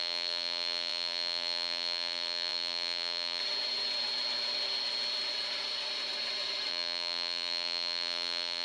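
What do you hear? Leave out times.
Small CNC bench lathe: a sharp click.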